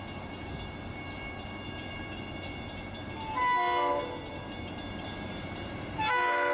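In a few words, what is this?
locomotive horn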